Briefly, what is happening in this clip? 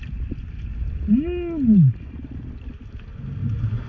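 Underwater sound through a GoPro housing: a steady low rush of water with scattered clicks and crackles.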